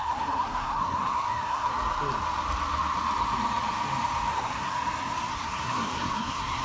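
A steady mechanical whirring hiss, strongest in the middle of the pitch range, that dips slightly in pitch around the middle and rises again near the end.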